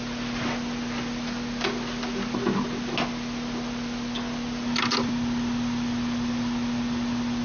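Small clicks and knocks of a wooden tabletop record player being handled, with a louder double click about five seconds in, over a steady low hum.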